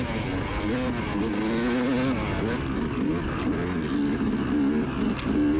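Yamaha YZ250X two-stroke dirt bike engine running on a trail ride, its pitch rising and falling again and again as the throttle is worked.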